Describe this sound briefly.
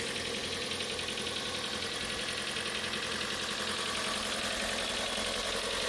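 Four-cylinder petrol engine of a 2014 Hyundai Sonata Hybrid running steadily at idle, heard from close over the open engine bay.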